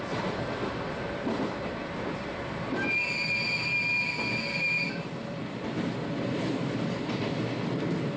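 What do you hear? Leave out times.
Running noise of a JR 719-series electric train heard from inside the car: a steady rumble of wheels on rails with irregular clicks over the rail joints.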